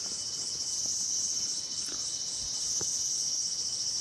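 Steady, high-pitched chorus of insects chirring in and around a ripening rice field.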